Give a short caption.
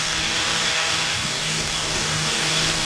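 Quadrotor drone's propellers and motors running steadily in flight, an even multi-toned buzz with a thin high whine over it.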